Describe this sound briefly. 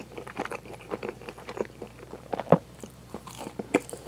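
Close-up chewing and crunching of crusty chocolate bread ring.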